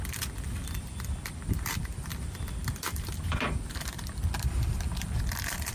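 Crinkling and crackling of a thin clear plastic wrapper being handled and torn open by hand, in irregular sharp crackles with a few louder ones.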